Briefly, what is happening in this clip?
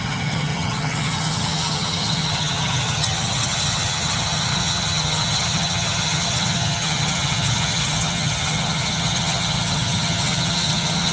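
Massey Ferguson 165 diesel tractor engine running steadily under load, driving a tractor-mounted wheat straw chopper that blows chopped straw into a trailer; the engine's low, even pulse is overlaid by the chopper's whirring and the rush of blown straw.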